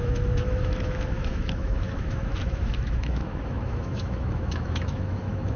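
Electric scooter motor whining at one steady pitch that creeps slightly upward as the scooter gathers speed, over low wind and road rumble, with a few light clicks.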